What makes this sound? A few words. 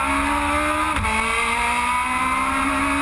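race car engine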